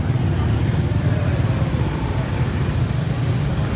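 A car's engine running low and steady close by, under faint street voices.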